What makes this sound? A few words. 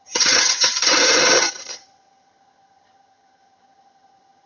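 welder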